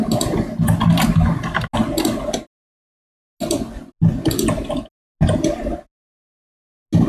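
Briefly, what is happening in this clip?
Computer keyboard keystrokes and mouse clicks in short clattering bursts that cut off abruptly to dead silence between them.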